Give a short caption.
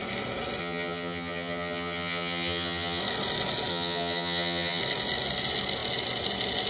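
Hydmech DM-10 double-miter metal-cutting bandsaw running free with no cut, its blade travelling through the guides with coolant flooding over it; a steady mechanical running noise.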